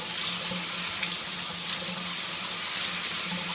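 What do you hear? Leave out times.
Shower running in a tiled stall: a steady hiss of water spray.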